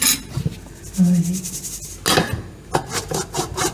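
Metal mesh sieve being shaken and rubbed over a steel bowl to sift wheat flour: irregular scraping, rasping strokes, the sharpest a little over two seconds in.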